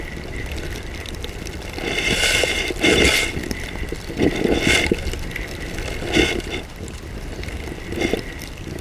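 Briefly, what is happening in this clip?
Snowboard riding through deep powder, heard through a pole-held action camera.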